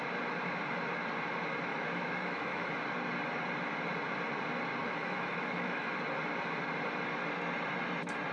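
Galaxy CB radio's speaker giving out a steady, loud static hiss with faint steady tones through it: an open channel of band noise with no voice on it. Two faint clicks come near the end.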